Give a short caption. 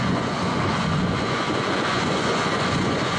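Airbus A320neo airliner taxiing, its CFM LEAP-1A turbofans running at taxi power.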